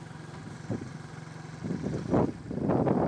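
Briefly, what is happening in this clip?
Motorcycle engine running steadily underneath, heard from on the moving bike.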